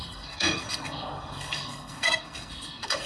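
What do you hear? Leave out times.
Irregular knocks and clanks of hand tools working on the pickup's rear shock absorber mountings.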